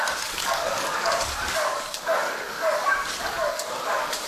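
A bailing dog barking steadily, about two barks a second, as it holds a wild pig at bay. Twigs and leaf litter crackle underfoot close by.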